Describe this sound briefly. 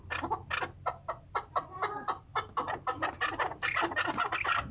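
Chukar partridge calling.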